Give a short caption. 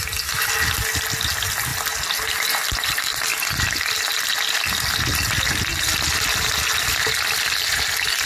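Chicken wings frying in hot oil in a cast iron skillet.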